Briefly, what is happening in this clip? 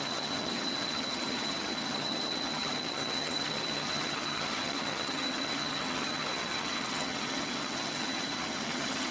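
A rubber-tyred Taipei Metro Wenhu Line train running along a wet elevated guideway, over a steady hiss of heavy rain.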